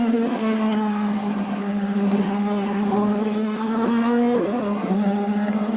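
Several racing car engines running at once, among them the Porsche 935 K3's twin-turbo flat-six, as the cars pull away through a chicane. It is a steady drone of overlapping engine notes, a few of them slowly sliding up and down.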